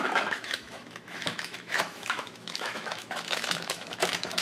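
Toy packaging being opened by hand: a small cardboard box pulled apart, then a foil blind bag crinkling, making a dense, irregular run of crackles.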